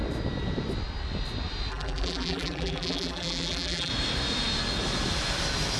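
Jet airliner on low final approach: steady jet engine rumble with a high whine that drifts slightly lower in pitch.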